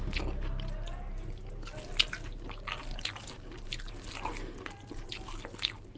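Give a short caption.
Close-up chewing and wet mouth clicks of someone eating rice and chicken curry by hand, with fingers squishing the rice and gravy on the plate.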